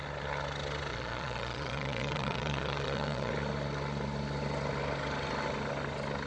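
Twin-turbine AgustaWestland A109 Grand helicopter hovering low and coming in to land, its rotors and engines running with a loud, steady noise and a constant low hum.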